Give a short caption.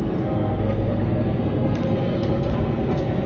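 Passenger train running, heard from inside the carriage: a steady rumble of the wheels on the track with a faint steady hum and a few light ticks.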